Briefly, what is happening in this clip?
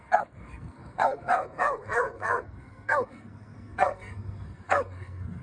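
Grey pit bull-type dog barking at another dog: about a dozen short, sharp barks, some single and spaced out.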